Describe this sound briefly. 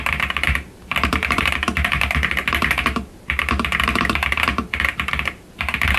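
Fast typing on an RK R87 Pro mechanical keyboard with linear switches.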